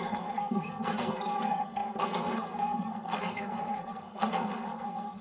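A small water pump running steadily, with a sharp pulse about once a second, and its stream of water splashing onto a toy.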